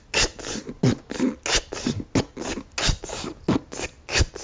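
Beatboxed mouth-drum beat: sharp hissing hits about three a second, some with a low kick, unevenly spaced, imitating someone with no rhythm.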